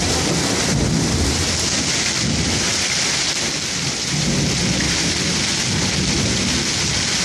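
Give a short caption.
Heavy rain and hail coming down on rooftops in a steady dense hiss, with low rumbling thunder swelling and fading underneath.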